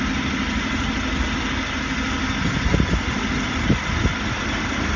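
Forklift engine running steadily at low revs, with a couple of short knocks about three and four seconds in.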